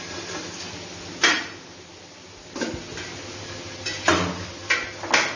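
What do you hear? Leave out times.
Steel cooking pots and a metal spoon clanking, knocking and scraping at irregular intervals as pieces of meat are handled in them.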